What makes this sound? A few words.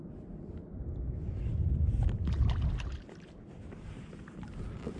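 fish splashing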